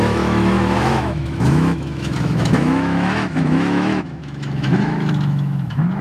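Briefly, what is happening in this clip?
Off-road race truck's engine revving hard again and again.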